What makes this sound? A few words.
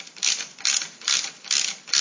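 ratchet wrench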